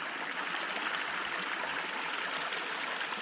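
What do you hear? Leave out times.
Small mountain creek running over rocks and a little cascade: a steady rush of water.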